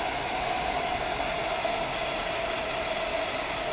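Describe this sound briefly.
Washington Metro 7000-series railcar running at speed through a tunnel, heard from inside the car.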